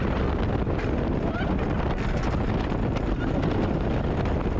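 Rocky Mountain Construction wooden roller coaster train running fast along its track, wheels rumbling and clattering, under heavy wind rushing over the microphone.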